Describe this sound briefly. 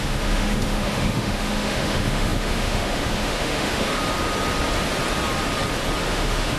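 Waterfall: a steady, even rush of falling water with no breaks.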